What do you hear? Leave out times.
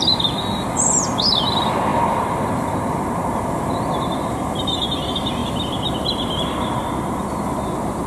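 A songbird singing in short, high, varied phrases, repeated several times with pauses between, over a steady low rumble of distant suburban traffic.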